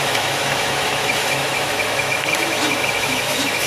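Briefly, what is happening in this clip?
Creality CR-10 3D printer running, its stepper motors and fans giving a steady high whine.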